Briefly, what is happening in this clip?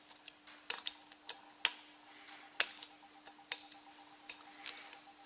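Small screwdriver tip clicking and scraping in a freshly drilled-out bolt hole in a tractor axle hub, picking out steel swarf and leftover bits of thread from the broken brake drum retaining bolt. The clicks are sharp, metallic and irregular, over a steady low hum.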